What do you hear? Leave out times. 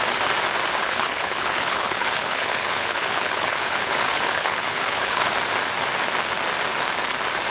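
Heavy rain pouring steadily, drumming on an umbrella held over the camera.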